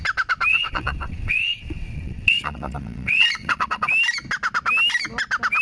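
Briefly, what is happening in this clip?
Grey francolin (teetar) calling.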